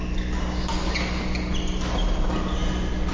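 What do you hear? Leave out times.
A badminton doubles rally: sharp racket strikes on the shuttlecock and short shoe squeaks on the court mat, over a steady low hum from the hall.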